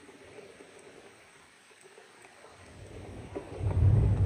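Rain falling steadily on leafy trees, then a low rumble of thunder that builds about two and a half seconds in and is loudest near the end.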